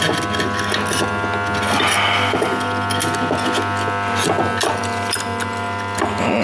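Irregular light metallic clicks and knocks of steel differential parts being handled, as bearing cups are fitted onto the carrier bearings of an ARB air locker with its ring gear, with a couple of sharper knocks about four and a half seconds in. A steady electrical hum runs underneath.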